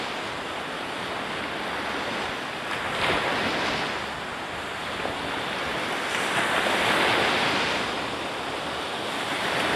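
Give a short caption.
Atlantic surf breaking on the beach.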